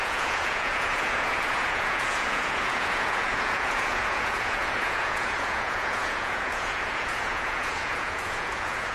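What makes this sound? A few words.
applause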